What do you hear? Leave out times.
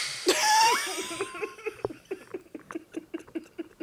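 People laughing hard: a sharp burst of breath, a high squealing laugh.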